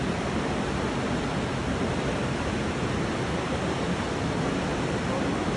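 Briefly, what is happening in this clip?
Steady rushing of floodwater filling a street, an even noise with no let-up.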